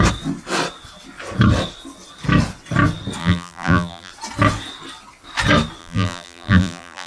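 Pigs grunting: a run of short grunts, about two a second.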